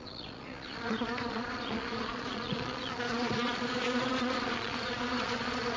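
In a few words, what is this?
honey bees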